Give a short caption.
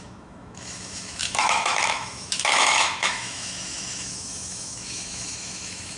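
EZ-Robot JD humanoid's servo motors whining as its arms move, with clicks and the plastic scoop clattering through candy-coated chocolates (M&Ms) against the glass bowl and cup.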